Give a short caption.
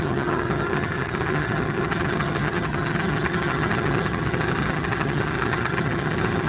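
Blade 200QX quadcopter's brushless motors and propellers whining steadily, heard from the #808 camera mounted on the aircraft, with the pitch shifting slightly as the throttle changes.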